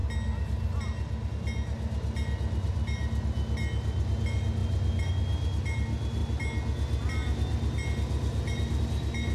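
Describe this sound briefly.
Steady low rumble of a car travelling alongside a moving freight train.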